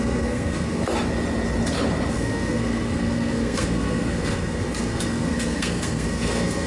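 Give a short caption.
Steady hum of kitchen ventilation or appliances with a faint high whine. A few sharp clicks and knocks sound over it.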